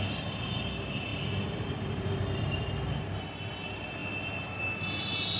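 Steady low mechanical hum with a faint high-pitched whine over it.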